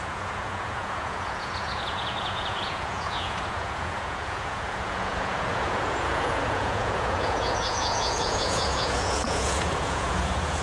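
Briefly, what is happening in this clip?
Honeybees buzzing steadily around the hives.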